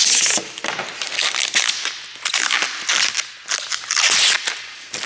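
Protective plastic film being handled and peeled off a transparent plastic panel, crinkling and crackling in a string of bursts.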